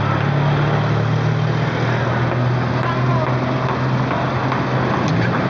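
Busy street market ambience: a steady low engine hum from a nearby motor vehicle under faint voices and chatter, with a run of sharp clicks and clinks about two and a half to five and a half seconds in.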